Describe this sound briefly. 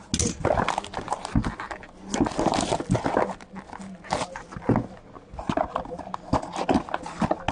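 Cardboard trading-card hobby box being handled and opened.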